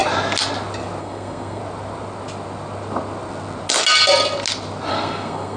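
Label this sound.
BB gun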